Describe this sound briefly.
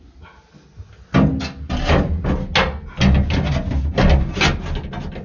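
Knocks, rubbing and clunks as a B&M floor shifter's rubber boot and lever are pushed and worked into place in a truck's floor cover.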